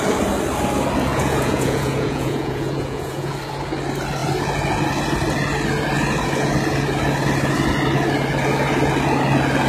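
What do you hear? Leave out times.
Erkunt Servet 80.4 tractor's diesel engine running steadily under load while pulling a four-bottom mounted plough through the soil.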